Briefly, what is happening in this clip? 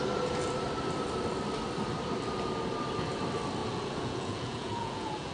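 An electric low-floor tram approaching with a steady whine that slowly falls in pitch, over a low rumble of rolling wheels and street noise.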